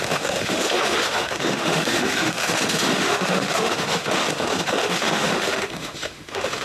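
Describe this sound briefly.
Latex twisting balloons being handled and worked by hand.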